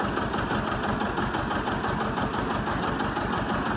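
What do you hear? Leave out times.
John Deere 730 two-cylinder diesel tractor engine running under way, with an even, rapid putt from its two cylinders.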